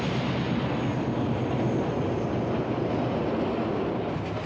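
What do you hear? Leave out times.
Diesel locomotive hauling a passenger train across a steel trestle bridge: a loud, steady engine drone with the rumble of the train running over the bridge, and a faint high whine above it for most of the time.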